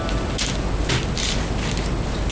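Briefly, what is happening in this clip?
Bubble wrap crinkling and rustling under felted wool slippers as they are handled and moved about on it.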